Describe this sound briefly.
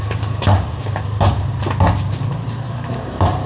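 A basketball being dribbled on a concrete court.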